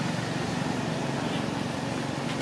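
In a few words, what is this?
vehicle engine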